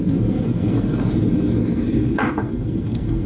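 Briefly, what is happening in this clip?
A steady low rumble, with a few short sharp clicks.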